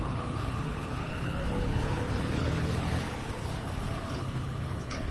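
A motor vehicle engine running steadily, with road and wind noise.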